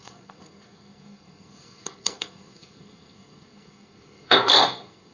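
Small porcelain dish and glass mixing bowl clinking as kitchen crockery is handled: a few light taps about two seconds in, then a louder, ringing clink of dishes about four and a half seconds in.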